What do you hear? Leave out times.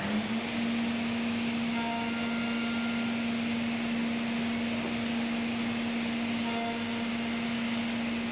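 Tech Z5 five-axis CNC woodworking machining centre running as it works a wooden beam: steady machine noise with a few short hisses and knocks.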